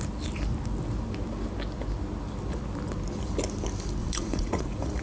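Close-miked chewing of a mouthful of soft food (boiled potato and smoked mackerel), with scattered small mouth clicks and smacks, a few sharper ones about three and a half seconds in.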